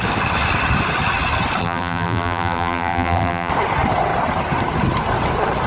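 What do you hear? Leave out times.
Road traffic passing close by, mixed with wind rushing over the microphone of a moving bicycle.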